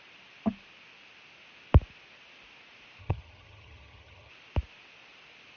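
Four dull knocks, a little over a second apart, over a faint steady hiss.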